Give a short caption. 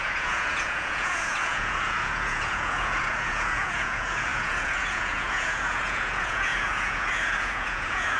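A large winter roost of hooded crows and rooks cawing all at once: a dense, unbroken chorus of overlapping calls from many birds.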